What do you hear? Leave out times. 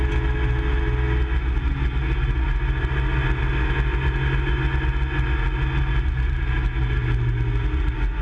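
Nissan Skyline 2000 GT-R (KPGC10) S20 twin-cam straight-six running hard on track, heard from inside the cabin.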